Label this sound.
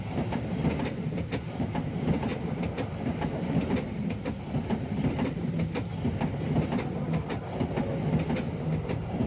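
train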